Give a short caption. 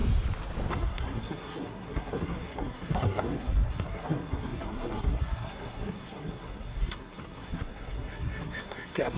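Gusty wind buffeting the microphone, with small waves slapping against the hull of a small boat.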